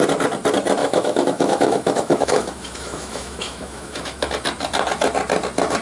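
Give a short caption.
A hand-held chert flake slicing through buckskin, a fast scratchy rasp of many short strokes.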